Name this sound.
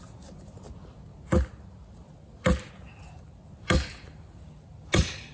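fence post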